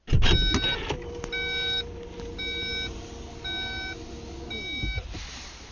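A car's warning chime beeping five times, about once a second, over a steady electric motor hum that winds down and stops near the end. A few sharp clicks come first.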